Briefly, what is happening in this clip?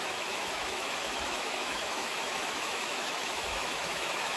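Garden-scale model Union Pacific Challenger train running on an outdoor layout, its wheels rolling steadily over the rails.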